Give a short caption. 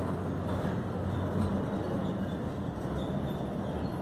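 Autorack freight cars rolling past: a steady rumble of steel wheels on rail.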